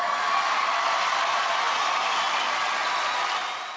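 Audience applauding and cheering, starting to fade near the end.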